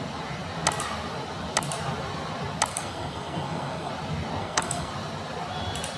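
Five sharp computer-mouse clicks, spaced a second or two apart, some in quick pairs, over faint steady room hum.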